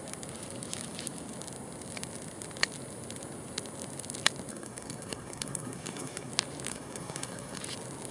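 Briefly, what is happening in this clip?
Small fire of grass tinder and twigs crackling in a Dakota fire hole.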